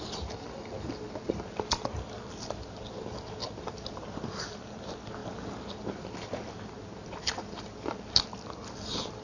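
Close mouth sounds of someone gnawing charcoal-grilled pork off the bone: chewing with scattered wet smacks and clicks. A sharp low thump comes right at the start.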